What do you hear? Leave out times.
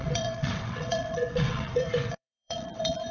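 Bells worn by a grazing flock of sheep clanking and tinkling irregularly, with several bells ringing at once.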